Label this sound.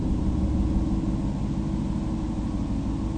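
granular effect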